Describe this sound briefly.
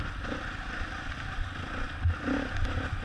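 Enduro motorcycle ridden fast along a rough forest singletrack, heard from a helmet-mounted camera: the engine runs under steady wind noise, with frequent low thumps and clatter from the bumpy trail.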